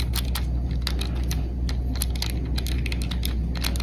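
Light, irregular clicks, several a second, from fingers and a small screwdriver working on a plastic car key fob as it is put back together.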